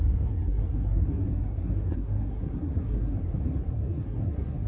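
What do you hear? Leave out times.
Steady low rumble of a car driving at speed through a road tunnel, heard from inside the cabin: tyre and engine noise.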